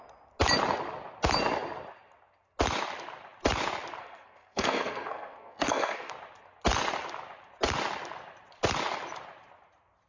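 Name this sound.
pistol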